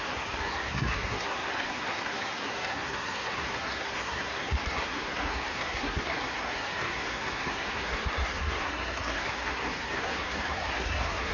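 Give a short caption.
Shallow rocky stream babbling over stones and small riffles: a steady rush of flowing water. A few brief low rumbles rise and fall over it.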